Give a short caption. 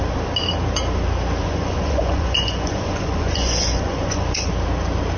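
Metal spoon clinking against a ceramic soup bowl: about six sharp little taps spread through.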